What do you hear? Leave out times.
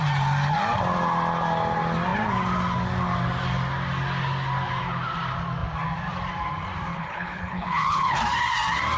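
Drift cars sliding sideways on track, engines revving up and falling away over and over while the tyres skid and screech.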